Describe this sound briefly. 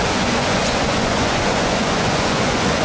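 Steady, even rushing noise at a moderate level, with no distinct sounds in it.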